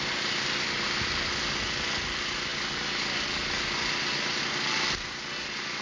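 A car engine idling steadily, with a slight drop in loudness about five seconds in.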